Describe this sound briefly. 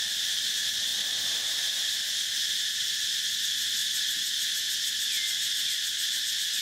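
A steady chorus of insects: a continuous high-pitched drone in two pitches that holds unchanged throughout.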